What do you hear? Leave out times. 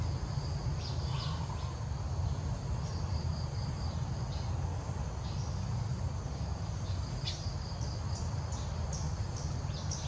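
Outdoor ambience: a steady low rumble under many short, high chirps and trills scattered throughout.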